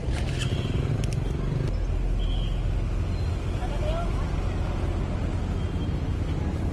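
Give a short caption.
Wind noise rumbling on a camera microphone on a moving bicycle, mixed with tyre noise and passing road traffic.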